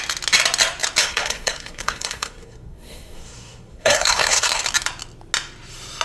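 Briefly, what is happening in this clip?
Whole coffee beans crunching and cracking under a stainless steel pot that is pressed and rocked down onto them, with the metal pot scraping and clinking.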